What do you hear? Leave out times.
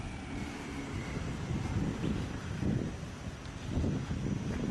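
Vehicle engines running in a parking area: a steady low engine hum.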